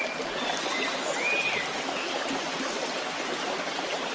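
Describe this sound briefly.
A small, shallow forest stream running steadily over stones and leaf litter.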